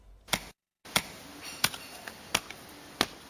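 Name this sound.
hoe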